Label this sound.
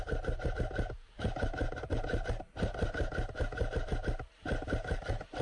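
airsoft gun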